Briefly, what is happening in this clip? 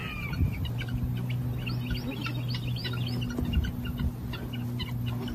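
Farmyard birds chirping and clucking without a break over a steady low hum.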